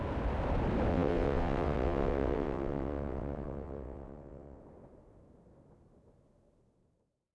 Powerful Starship Rocket Flyby
A powerful multi-engine starship flying by.
airplane, distorted, engine, flyby, powerful, rocket, ship, spaceship, starship, thrusters